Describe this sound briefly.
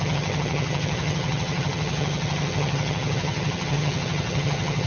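Band sawmill machinery running steadily with a low engine-like hum.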